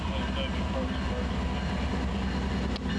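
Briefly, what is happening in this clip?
A Norfolk Southern diesel work train, a GE D9-44CW leading an EMD SD40-2, approaches and passes with its engines running and its wheels clacking over the rail joints.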